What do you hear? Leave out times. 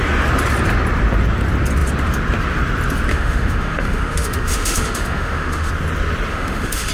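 Outdoor urban ambience: a steady low rumble, likely traffic, that slowly fades, with scattered light clicks and clinks.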